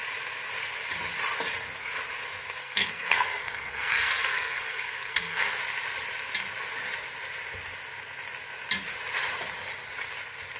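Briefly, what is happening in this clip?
Chicken pieces sizzling steadily in hot oil in a stainless steel pot while a metal slotted spatula stirs them, scraping and clicking against the pot.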